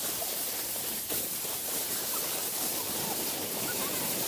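A sled loaded with several children sliding fast down a snowy slope: a steady rushing hiss of the sled over the snow, mixed with wind buffeting the microphone.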